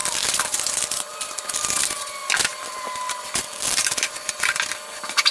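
Plastic parts bag crinkling and rustling as it is handled, with irregular light clicks and taps of small plastic parts, such as spare rotor blades, being set down on a table.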